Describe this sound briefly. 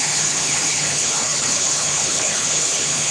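Textile machinery running steadily: a towel length-hemming machine's overlock sewing heads stitching both edges of the fabric as it feeds through, with a constant high hiss and a low hum.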